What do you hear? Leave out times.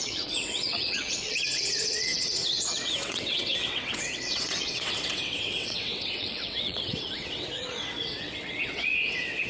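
Forest chorus of birds and insects chirping and trilling in high, rapid pulses.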